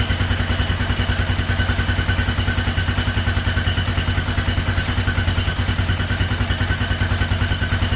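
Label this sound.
motorcycle engine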